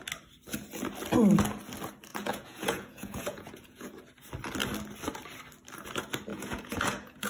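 A cardboard box and clear plastic packaging being handled and opened: irregular crinkling and rustling with light taps, and a brief squeaky glide about one and a half seconds in.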